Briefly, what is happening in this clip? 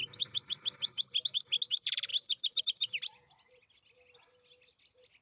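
European goldfinch singing.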